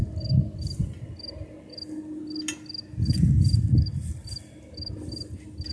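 A cricket chirping steadily in a quick, even rhythm, about two or three short high chirps a second. Gusts of wind rumble low on the microphone near the start and again around two and a half to three and a half seconds in.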